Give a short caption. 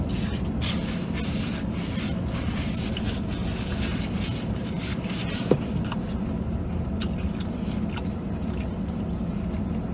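Close-up biting and chewing of a spicy fried chicken sandwich, with irregular wet crunches and smacks and paper wrappers and a napkin rustling now and then. A steady low hum sits underneath.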